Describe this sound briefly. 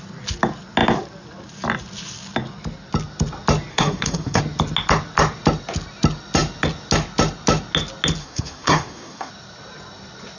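Stone pestle pounding mint leaves and green chillies in a marble mortar.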